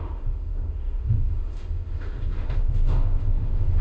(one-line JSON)
{"title": "S+U Innsbrucker Platz - station elevator", "date": "2008-09-10 16:30:00", "description": "10.09.2008 16:30\nS + U Bahn Innsbrucker Platz, elevator (moves diagonally) up to the train platform.", "latitude": "52.48", "longitude": "13.34", "altitude": "37", "timezone": "Europe/Berlin"}